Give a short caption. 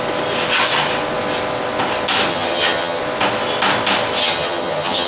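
Chalk writing on a blackboard: short scratchy strokes and taps in several clusters.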